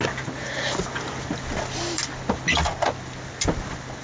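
Irregular light knocks and clicks of a person moving about and handling things close to the microphone, over a steady low hum.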